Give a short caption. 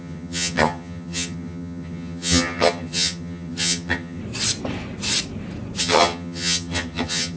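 A chef's knife shaving strips off a peeled cucumber held in the hand.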